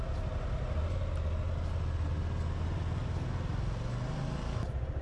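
Motorcycle engine running steadily while riding, with wind rushing over the microphone. The rushing eases about four and a half seconds in.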